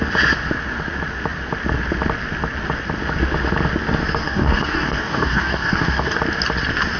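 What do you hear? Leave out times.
Mountain bike rolling along a paved lane: steady road noise and rattling of the bike.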